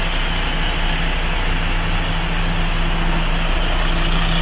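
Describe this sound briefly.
MAN TGX 440 truck's common-rail turbo diesel engine idling steadily.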